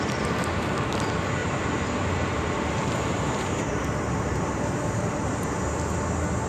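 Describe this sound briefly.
Steady outdoor city noise, an even roar of traffic, with no distinct events.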